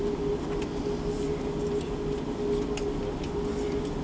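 Cabin noise inside an Airbus A340-600 taxiing after landing: a steady rumble with a constant hum, and scattered light ticks and rattles.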